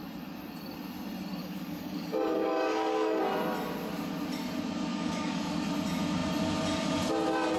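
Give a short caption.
Diesel locomotives of a CSX freight train approaching and passing: a low engine rumble grows steadily louder.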